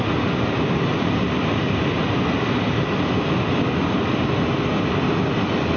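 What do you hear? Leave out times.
Airbus A400M's Europrop TP400 turboprop engines running steadily.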